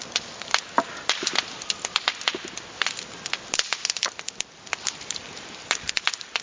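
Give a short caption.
Large cleaver-style knife chopping vegetables on a thick wooden cutting board: many sharp knocks in irregular runs, with short pauses between them.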